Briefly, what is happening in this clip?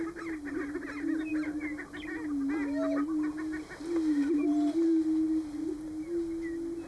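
Greater prairie-chickens booming on a lek: the males' overlapping low, hollow hoots make one steady drone, shifting slightly in pitch. Over it come many short higher calls that rise and fall.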